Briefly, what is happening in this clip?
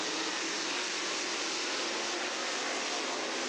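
A pack of street stock race cars running at speed, their engines blended into a loud, steady din with faint engine tones rising and falling as cars pass.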